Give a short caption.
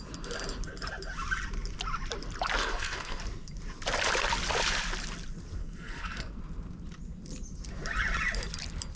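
Water splashing and sloshing in irregular bursts.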